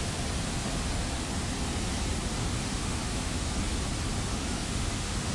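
Waterfall in heavy monsoon flow: a loud, steady roar of falling water.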